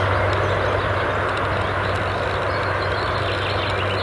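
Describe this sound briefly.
Steady outdoor background noise with a low hum, slowly easing off, and a few faint high ticks that come and go.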